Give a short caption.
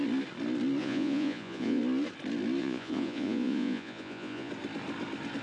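Dirt bike engine revving up and down, its pitch rising and falling again and again through the whole stretch as the rider works the throttle.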